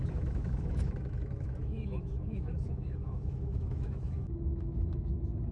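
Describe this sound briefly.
Steady low rumble and droning hum of a moving vehicle, heard from inside the passenger cabin, with the hum's pitch shifting slowly as the vehicle travels.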